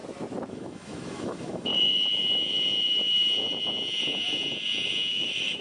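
Kayak polo referee's whistle: one long, high, steady blast starting about one and a half seconds in and lasting about four seconds, over wind noise on the microphone.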